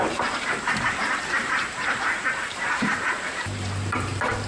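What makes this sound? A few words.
hammer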